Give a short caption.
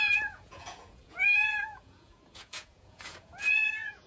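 Kittens mewing.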